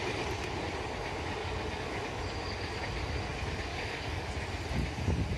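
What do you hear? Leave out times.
Indian Railways express passenger train running past at speed.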